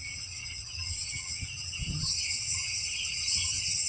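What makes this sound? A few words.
insects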